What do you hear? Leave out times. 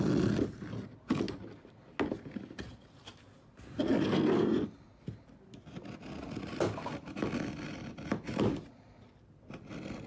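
Staples being pried out of a wooden canvas stretcher frame with a pointed metal tool: scattered sharp clicks and snaps as staples pop free, between short bouts of scraping of metal against wood and canvas.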